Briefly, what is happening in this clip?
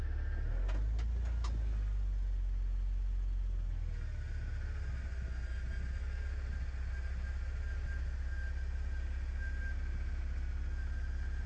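Off-road 4x4 crawling over slickrock.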